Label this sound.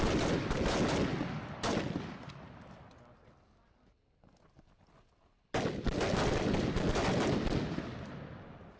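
machine gun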